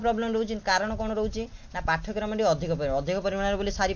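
A person's voice talking, with long vowels held at a steady pitch.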